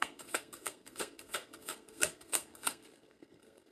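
A deck of tarot cards being shuffled by hand: a faint, quick run of card slaps, about three a second, that stops about three seconds in.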